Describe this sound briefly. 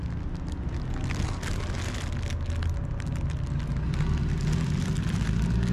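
Plastic bread bags crinkling as they are handled, over a steady low rumble and distant voices.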